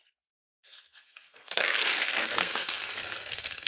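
Loud rustling and crinkling of a white protective wrapping sheet being lifted up and off a computer screen, starting about one and a half seconds in after near silence.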